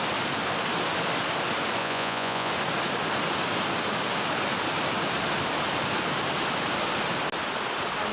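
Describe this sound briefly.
Water gushing through the open paddles of a canal lock gate into the lock chamber as the lock fills: a steady rushing that slowly grows louder.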